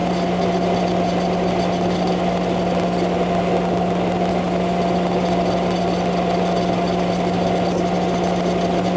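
Thunder Laser Bolt CO2 laser engraver running a raster engrave on a glass mug held in a rotary: a steady machine hum with a constant low drone and a higher whine as the head sweeps back and forth.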